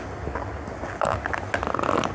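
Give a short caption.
Close-up eating sounds.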